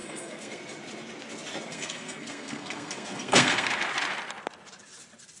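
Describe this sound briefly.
Indoor range's motorized target carrier running along its overhead track, bringing the paper target up the lane.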